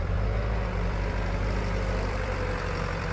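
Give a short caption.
Bull SD76 backhoe loader's diesel engine running and revving up and easing off several times as the machine drives and raises its loaded front bucket.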